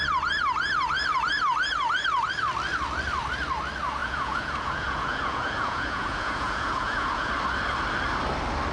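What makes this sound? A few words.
fire engine siren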